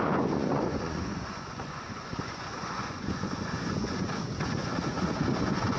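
Wind rushing over the microphone while skiing downhill, with the steady hiss and scrape of skis sliding on hard-packed snow; it eases a little about one and a half seconds in, then builds again.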